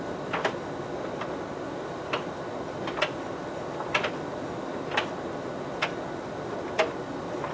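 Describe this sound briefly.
Electrolux-built John Lewis JLTDH15 heat pump tumble dryer running a wool timed programme.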